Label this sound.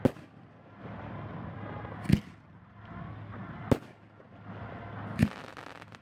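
fireworks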